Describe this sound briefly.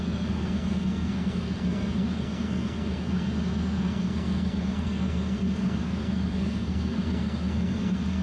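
Steady cabin noise inside a Delta Airbus A350-900 taxiing: the Rolls-Royce Trent XWB engines at taxi power and the airframe rolling make an even, low hum with a hiss above it.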